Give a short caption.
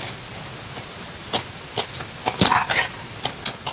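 A person chewing a mouthful of raw crab-claw herb (rau càng cua) salad with small shrimp: scattered sharp, crisp mouth clicks and crunches, irregular.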